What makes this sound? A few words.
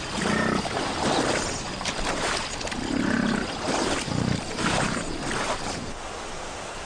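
bison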